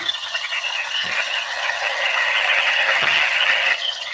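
Chapli kababs shallow-frying over medium heat in a stainless steel pan of oil, sizzling and crackling steadily as they are turned with a spatula. The sizzle grows louder for a while and drops off near the end, with a few soft knocks along the way.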